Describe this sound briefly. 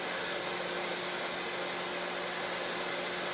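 Hydraulic machinery of a ferry's internal car-deck ramp running as crew lower the ramp: a steady mechanical drone with hum tones.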